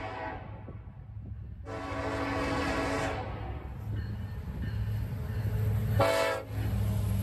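Locomotive horn blowing long, long, short, then a long blast starting near the end, the standard grade-crossing signal, over the low rumble of the passing train, which grows louder midway.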